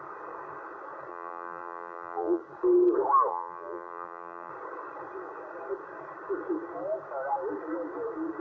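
Yaesu transceiver receiving on the 27 MHz CB band as its frequency is tuned: steady, narrow, muffled band noise with faint, garbled voices of distant stations drifting in and out. A louder snatch of voice comes through about three seconds in. Distant stations coming through like this is the sign of strong long-distance propagation on 27 MHz.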